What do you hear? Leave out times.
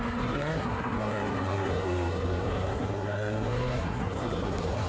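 Rotax 125 Max single-cylinder two-stroke kart engine at full throttle on a flying lap: the pitch climbs on each straight and drops sharply into each corner, several times over, as the driver lifts and gets back on the power.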